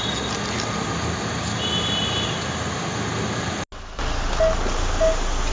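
SUV engine running with a steady low rumble as the car creeps forward over a 3D-printed pickleball, with no crack or pop from the ball. After a brief cut, short evenly spaced beeps sound about every half second.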